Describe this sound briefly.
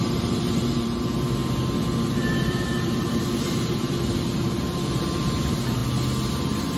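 Hydraulic power unit of a scrap-metal baler shear running with a steady, even hum while the press lid is worked.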